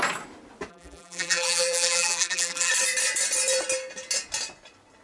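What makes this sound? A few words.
shrine bell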